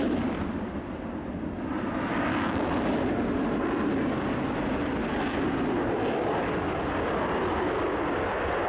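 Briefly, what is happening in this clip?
Single-engine F-16 fighter jet.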